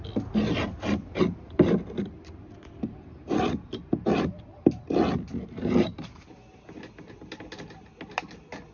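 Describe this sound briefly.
A wooden stick rubbed and scraped in repeated strokes against the wooden planks of a boat hull.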